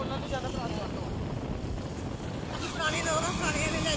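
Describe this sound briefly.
Motorcycle running at road speed, heard from the pillion seat, with wind rushing over the microphone.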